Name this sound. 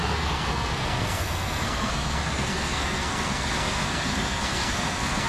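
freight train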